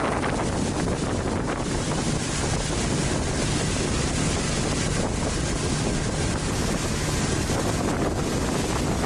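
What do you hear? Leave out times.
Motorboat engine running at speed, a steady hum under heavy wind noise on the microphone and the rush of the wake.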